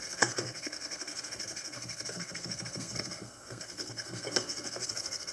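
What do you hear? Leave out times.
Fine steel wool scrubbed rapidly back and forth along the spine of an old Ka-Bar pocket knife's blade, scouring off rust and grime, with a few sharper clicks as the knife knocks on the block.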